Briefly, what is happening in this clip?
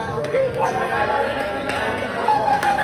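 Volleyball thudding on the hard court floor of a large sports hall.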